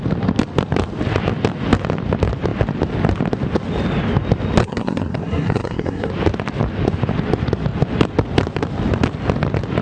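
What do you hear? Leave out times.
Aerial fireworks display: many shells bursting in a dense, continuous barrage of bangs and crackle, with a deep rumble underneath and no pause.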